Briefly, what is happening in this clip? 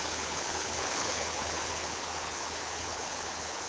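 Steady rushing water noise.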